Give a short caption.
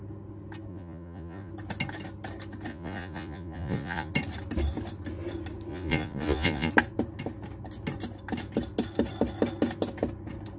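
Small metal tap fittings clinking and knocking as a basin mixer tap is fitted from underneath: the braided steel flexible hoses and threaded fixing stud are handled against the tap body.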